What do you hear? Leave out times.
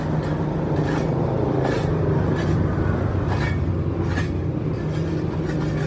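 Hand tools scraping and sweeping a paved sidewalk in quick repeated strokes, with road traffic running by.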